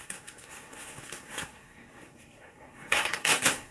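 Boxing gloves being handled and pulled onto the hands: soft rustling and small clicks, with a louder scraping rustle about three seconds in as a glove is worked on at the wrist.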